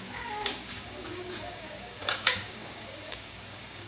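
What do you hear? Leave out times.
Biscuits being broken by hand and dropped into a stainless-steel mixer-grinder jar.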